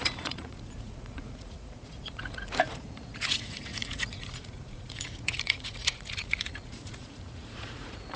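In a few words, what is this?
plastic bag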